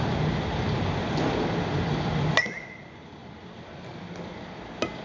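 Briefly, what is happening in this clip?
Bat hitting a pitched softball.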